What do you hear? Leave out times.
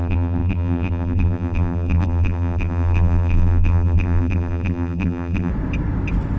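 A car driving on an expressway: a steady low rumble of engine and tyres on the road.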